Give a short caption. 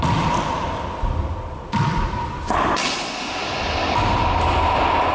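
Racquetball being hit against the front wall of a closed court: about a dozen sharp cracks of racquet on ball and ball off wall and hardwood floor, spaced irregularly, each ringing in the court's echo, over a humming tone.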